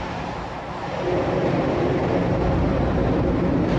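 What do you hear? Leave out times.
Metro-North Budd M3A electric train approaching on the underground tracks: a steady low rumble and motor hum.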